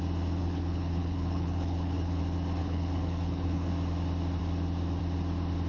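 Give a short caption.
Light aircraft's piston engine and propeller running steadily in cruise, a constant low drone heard from inside the cabin.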